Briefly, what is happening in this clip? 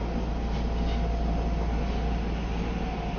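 Interior running noise of a Nagoya Municipal Subway Meijō Line 2000 series train: a steady, deep rumble from the car travelling along the track, with a few faint steady tones above it.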